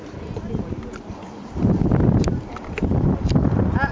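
Hoofbeats of a horse trotting on a soft sand arena surface, heard as dull, muffled thuds that grow louder about two seconds in.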